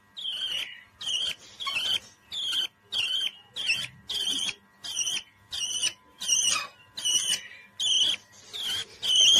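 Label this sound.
budgerigar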